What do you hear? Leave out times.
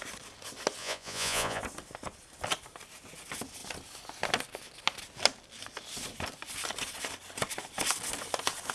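A sheet of paper being folded and creased by hand, crinkling and rustling, with many short sharp clicks as the folds are pressed down.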